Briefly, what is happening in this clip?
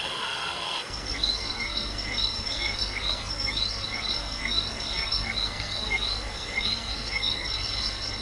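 Night-time tropical forest chorus of insects and frogs.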